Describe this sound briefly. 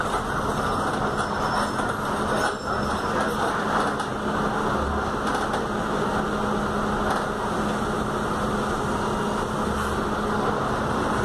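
Inside a Volkswagen 17-230 OD city bus under way: the diesel engine and running gear make a steady drone and rumble.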